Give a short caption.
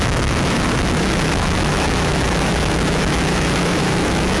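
Racing kart engine running hard on track, heard from onboard and loud.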